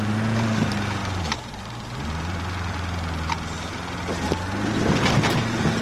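Off-road competition truck's engine heard from inside the cab, revs rising and falling as it works over rocks, dropping away about one and a half seconds in and picking up again near the end. Scattered knocks and clatter from the truck run through it.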